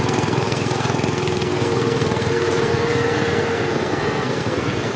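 A small engine running steadily: a continuous low, rapidly pulsing motor drone, joined by a steady hum about two seconds in.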